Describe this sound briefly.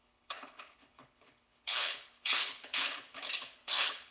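Ratchet wrench worked back and forth on a fitting of a Zundapp scooter engine case.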